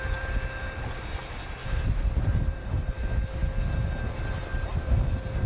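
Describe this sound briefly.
New Holland T7.270 tractor's six-cylinder diesel engine running steadily under load while pulling a seven-furrow reversible plough through soil.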